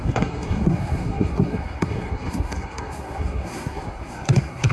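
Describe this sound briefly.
Footballs being kicked and caught in goalkeeper training: scattered sharp thuds of boot on ball and ball into gloves, about eight in all in three clusters, over outdoor background noise and voices.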